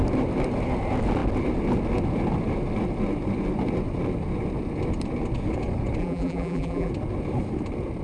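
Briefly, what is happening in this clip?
Onboard sound of a hill-climb racing car's engine running hard, mixed with road and wind noise.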